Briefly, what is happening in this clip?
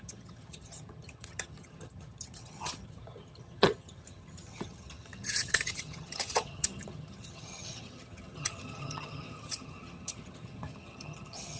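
Close-up eating sounds: crab curry and rice eaten by hand, with crab shell cracking between the fingers and wet chewing and crunching of crab and rice. Irregular sharp clicks and crackles come throughout.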